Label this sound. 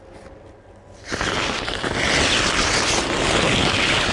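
tarp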